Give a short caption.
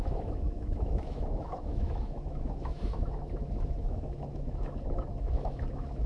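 Wind buffeting the microphone on a small fishing boat, over a steady motor hum.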